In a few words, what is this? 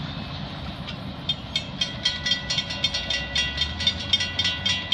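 crossing bell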